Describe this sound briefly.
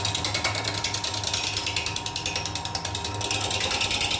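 Wood lathe with a large wooden vase blank.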